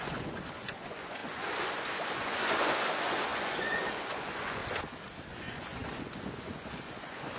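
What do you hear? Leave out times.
Wind buffeting the microphone over the rush and splash of sea water along the hull of a small sailing yacht running under sail in a following sea.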